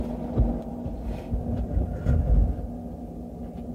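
Close-up sound of silk thread and needle being worked through silk stretched taut on a Japanese embroidery frame: soft low thumps about half a second in and again around two and a half seconds, with faint ticks, over a steady low hum.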